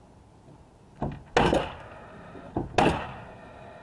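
Framing nailer firing twice, about a second and a half apart, driving nails through OSB sheathing into the wall framing. Each shot is a sharp bang with a short ring, just after a fainter click.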